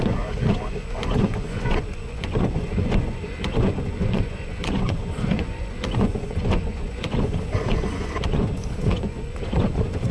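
Windshield wiper sweeping across a rain-wet windshield inside a car, with raindrops tapping on the car and a low steady hum from the idling engine.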